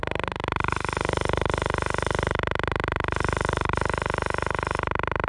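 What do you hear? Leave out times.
DJI Zenmuse X5 gimbal motors buzzing steadily with several fixed tones and a fine rapid pulse: the gimbal is failing, vibrating and running hot.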